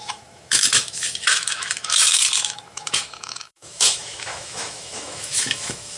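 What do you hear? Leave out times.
Small beads clicking and clattering against each other and a dish as they are handled, in irregular clicks with a few louder rattles.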